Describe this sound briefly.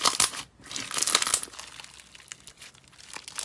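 White slime mixed with pearl beads being squeezed, folded and stretched by hand, giving a dense run of small wet clicks and crackles.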